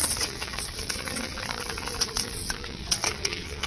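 Aerosol spray paint can hissing steadily as black paint is sprayed onto paper, with faint background voices.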